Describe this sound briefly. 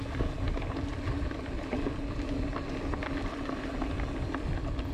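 Mountain bike in motion heard from an on-bike action camera: wind rumble on the microphone, rolling tyre noise with a steady hum, and small rattles and ticks.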